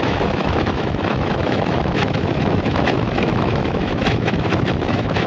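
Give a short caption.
Wind rushing over the microphone mixed with a mountainboard's pneumatic tyres rolling fast on asphalt: a steady, dense rushing noise with many small bumps and rattles.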